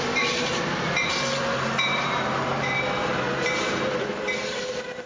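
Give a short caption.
Amtrak passenger train pulling into a station.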